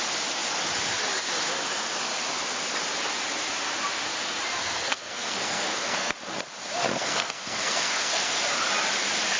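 Rushing water of a small mountain waterfall cascading over boulders: a steady loud hiss, with a few brief dips between about five and eight seconds in.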